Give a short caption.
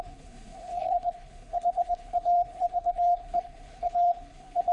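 Morse code (CW) signal on the 40-metre amateur band, heard through a software-defined radio receiver: a single mid-pitched tone keyed on and off in quick dots and dashes throughout.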